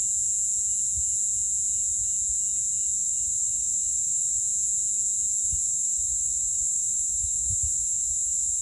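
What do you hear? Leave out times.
Cicadas buzzing in a steady, unbroken high-pitched chorus.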